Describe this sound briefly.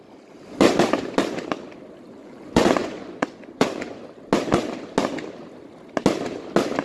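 Aerial fireworks going off: a hissing launch.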